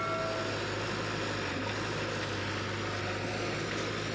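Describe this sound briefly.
Steady engine idling, a low hum with a held higher tone.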